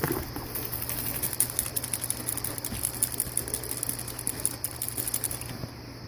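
Guinea pig drinking from a hanging water bottle: a fast, continuous patter of small clicks as it licks the metal spout, stopping about five and a half seconds in.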